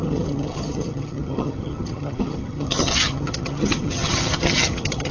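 Diesel train running with a steady low engine drone and rumble, and two short bursts of hissing noise, about two and a half seconds in and again about four seconds in.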